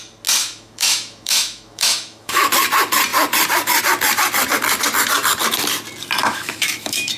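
Wood rubbing on wood as a board is slid along a freshly adjusted sliding dovetail joint. There are five separate strokes about half a second apart, then a quick run of short back-and-forth strokes for about three and a half seconds, then a single knock.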